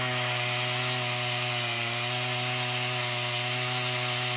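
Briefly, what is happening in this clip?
Chainsaw mounted on an Alaskan chainsaw mill, running steadily under load as it rips a lengthwise cut through a monkey puzzle log.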